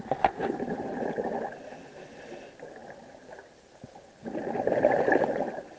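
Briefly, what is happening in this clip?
A scuba diver's exhaled breath bubbling out of the regulator next to an underwater camera, in repeated bursts.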